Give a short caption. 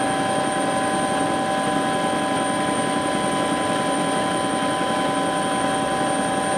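Helicopter in flight heard from inside the cabin: a steady, unchanging engine and rotor noise with several constant whining tones on top.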